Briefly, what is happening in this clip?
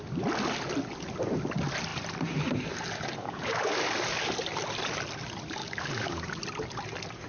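Sea water splashing and sloshing against the side of a boat around a scuba diver at the surface, in uneven swells with a few small knocks.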